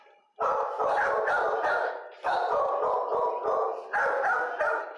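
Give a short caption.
Many shelter dogs barking over one another, loud and almost without pause.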